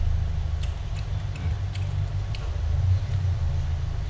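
Steady low rumble throughout, with light clicks and clinks of a spoon and fork on a plate as food is eaten, one sharper clink right at the start.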